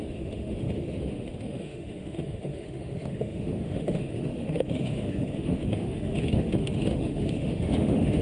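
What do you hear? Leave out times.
Mountain bike rolling over a wooden plank boardwalk, heard from on the bike.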